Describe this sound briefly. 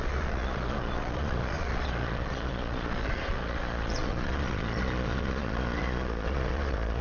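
A car being driven along a road: steady engine and tyre road noise.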